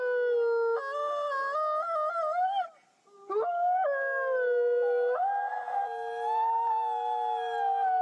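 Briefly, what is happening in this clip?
Gray wolves howling in chorus: several long, overlapping howls at different pitches, gliding up and down.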